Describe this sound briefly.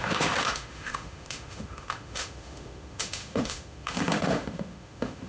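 Hollow plastic Easter eggs being handled: irregular clicks and knocks as the egg halves are snapped shut around a ribbon and set down on a table.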